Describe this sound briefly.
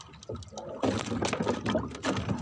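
Irregular knocks, clicks and rustling of fishing gear being handled aboard a small boat, with a few sharper knocks against the hull.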